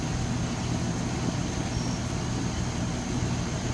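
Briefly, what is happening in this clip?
Steady low hum of a running machine, with a constant low drone that does not change.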